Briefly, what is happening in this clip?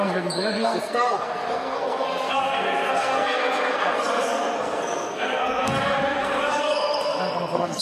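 Basketball bouncing on a hardwood gym floor, echoing in a large sports hall.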